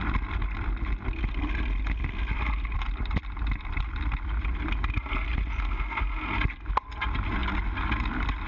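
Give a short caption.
Mountain bike rolling fast over a dirt singletrack trail, heard through the rider's action camera: steady wind rush and rumble on the microphone, with frequent small knocks and rattles as the bike and camera jolt over bumps.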